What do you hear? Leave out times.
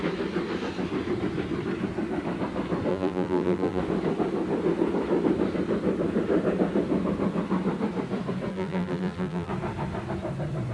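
Steam train hauled by BR Standard Class 2MT 2-6-0 No. 78018 running away around a curve.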